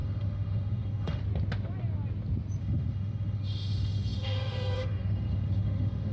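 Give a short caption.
Road traffic passing on a busy street, a steady low rumble with vehicles swelling past.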